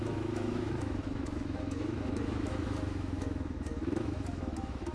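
Kawasaki KLE500 parallel-twin adventure motorcycle engine running steadily under way on a trail, with scattered light clicks over it.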